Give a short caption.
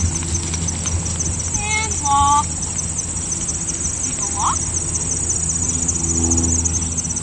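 Insects chirring steadily in a summer grass field, a continuous high pulsing drone.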